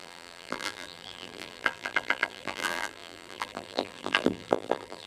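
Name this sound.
clinking objects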